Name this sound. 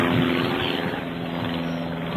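airplane engine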